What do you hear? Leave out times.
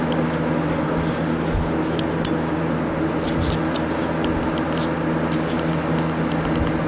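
Steady machine hum holding a constant pitch.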